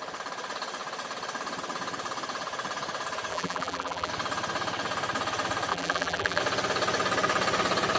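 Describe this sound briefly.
GM Detroit Diesel 2-71, a two-cylinder two-stroke diesel in a 1949 Farmall M, running steadily.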